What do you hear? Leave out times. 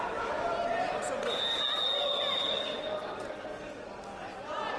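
Voices calling out in a large hall during a wrestling bout, with thuds of wrestlers' bodies and feet on the mat.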